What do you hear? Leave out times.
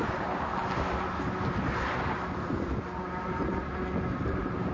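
Road traffic close by.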